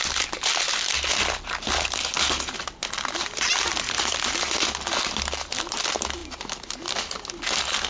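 Small plastic zip-lock bags of resin diamond-painting drills crinkling and rustling as they are handled and shuffled around, with an irregular run of sharp crackles.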